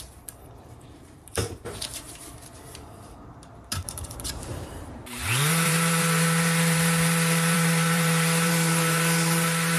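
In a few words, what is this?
orbital sander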